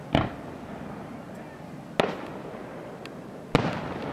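Aerial firework shells bursting: three sharp bangs, the first two about two seconds apart and the third a second and a half later, each trailing off briefly.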